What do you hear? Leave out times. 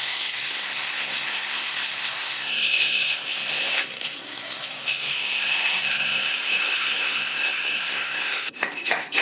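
A small rotary grinding wheel running against steel, grinding down the rivet heads that hold a rusty mess tin's handle bracket.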